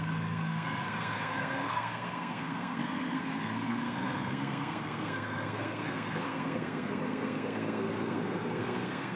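Diesel engine of a small Komatsu D20A crawler bulldozer running steadily as the machine reverses across loose dirt.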